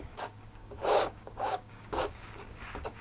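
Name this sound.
paint spreader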